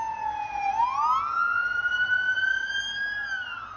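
Police car siren wailing: the pitch dips, climbs steeply about a second in, keeps rising slowly, then falls near the end.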